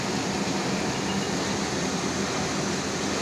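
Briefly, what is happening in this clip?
High-speed twist gusset machine for plastic film tubing running steadily, its rollers and winder feeding the film tube through with a continuous mechanical rumble and a faint steady whine.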